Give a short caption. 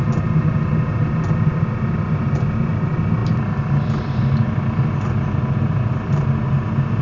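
Chinese diesel air heater running steadily, a low combustion-fan hum and rumble with steady tones over it. The fuel pump's regular ticks come through, the pump's piston moving back and forth; the fuel damper fitted in the fuel line does not change this tick.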